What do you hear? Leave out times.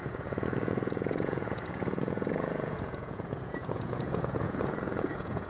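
Trials motorcycle engine running as the bike is ridden along a leaf-covered woodland trail.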